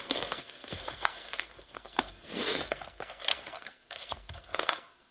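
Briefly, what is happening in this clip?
Foil-wrapped Panini Prizm Draft Picks trading card packs crinkling as hands pull them from the box and shuffle them, in an irregular run of short crackly rustles.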